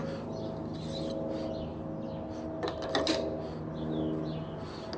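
A few light clicks and knocks of a plastic fork spring spacer being handled and fitted into a motorcycle fork tube, the clearest cluster about three seconds in, over a steady background hum.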